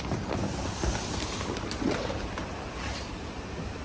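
Footsteps on paving slabs and a large plastic fish bag being carried and handled, with a few short knocks, over a steady low hum.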